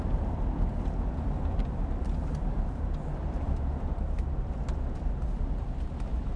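Car driving at a steady pace, heard from inside the cabin: a constant low rumble of engine and tyre noise.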